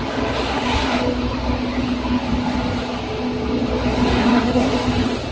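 Onboard running sound of an electric commuter train, heard inside motor car Moha 2375 of set 2075F: steady rolling noise with a constant low hum, as at cruising speed.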